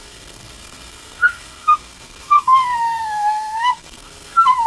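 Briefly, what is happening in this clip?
Puppy whining and howling, from an old tape recording: a run of high-pitched yips and whines.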